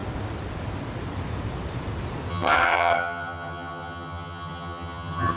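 Muntjac (barking deer) giving one loud, short bark about halfway through, then a second, fainter and shorter call near the end, over a steady background hiss.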